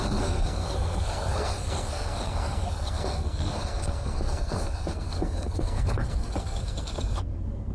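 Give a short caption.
Compressed-air blow gun hissing as it blows dust out through a scooter's pleated air filter.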